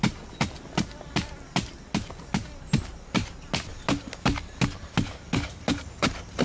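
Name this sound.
digging tool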